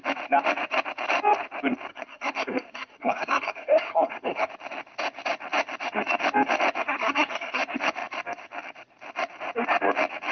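Radio spirit box (a modified AM/FM radio) sweeping rapidly through the band: a choppy, stuttering stream of static and broken scraps of broadcast sound, cut into many short pieces each second, with a brief drop a little after nine seconds.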